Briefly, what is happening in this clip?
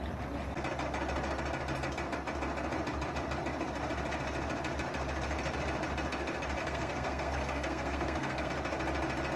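Small electric wool-spinning machines running together, a steady motor hum with a fast, even rattle.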